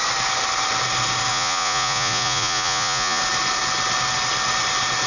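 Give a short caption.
Cordless drill spinning a wire brush against a small-engine cylinder head, scouring off carbon deposits.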